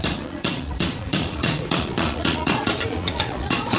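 Hammer striking metal transmission parts: about a dozen and a half sharp, ringing blows at roughly three a second, coming faster near the end.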